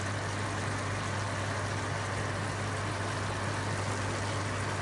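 Steady low electrical hum with an even hiss over it, unchanging throughout.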